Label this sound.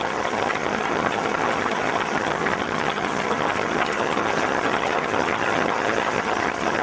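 applause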